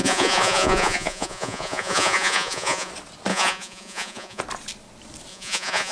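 A cardboard box being handled and opened on a table: a single knock about half a second in, then scattered scraping and rustling of the box flaps and paper leaflets, which grows quieter over the last couple of seconds.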